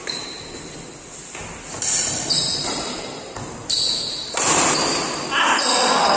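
Badminton rally in an echoing hall: about a half-dozen sharp racket-on-shuttlecock hits, the loudest a little past three and a half seconds in, with shoes squeaking briefly on the court floor.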